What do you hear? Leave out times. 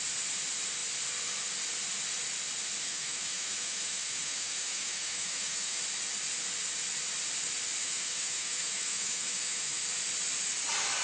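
Steady hiss of coolant spraying over the cutting zone of an automatic lathe as it grooves and parts off brass bar stock.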